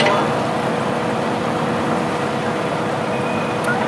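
2003 Komatsu PC200-7 excavator running, its six-cylinder diesel working as the hydraulics move the boom and curl the bucket, with a steady whine held throughout.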